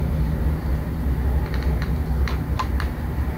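A few faint, light clicks of a plastic blister-pack toy car card being handled, scattered through the middle, over a steady low hum.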